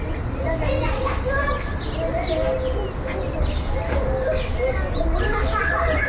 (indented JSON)
{
  "title": "Avenue J Kennedy Boulogne Sur Mer",
  "date": "2010-07-11 16:00:00",
  "description": "sunny Sunday afternoon\nPeople in the gardens.\nChildren are playing",
  "latitude": "50.71",
  "longitude": "1.61",
  "altitude": "19",
  "timezone": "Europe/Berlin"
}